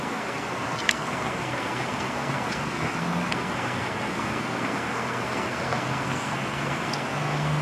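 Outdoor ambience: a steady rushing background noise with a low engine drone that grows louder near the end. A few faint, short high ticks sit on top, with one sharper click about a second in.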